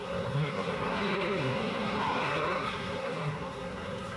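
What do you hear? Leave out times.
SUV engine revving as it works its way out of deep snow, over a steady whine.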